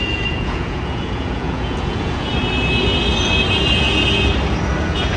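Street traffic noise: a steady low rumble of engines, with a brief high tone just after the start and a longer high-pitched tone from about two to four seconds in.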